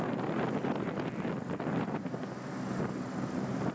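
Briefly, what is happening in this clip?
Daikin heat pump outdoor unit running steadily: fan noise with a low hum, with some wind or handling noise on the microphone.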